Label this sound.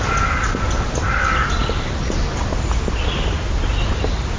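crow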